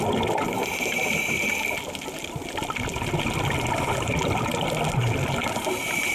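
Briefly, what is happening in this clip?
Scuba diver breathing through a regulator, heard through a GoPro's underwater housing.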